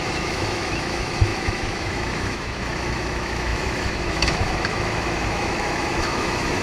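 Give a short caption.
Onboard sound of a go-kart racing: its motor runs steadily along with rolling noise from the chassis and tyres.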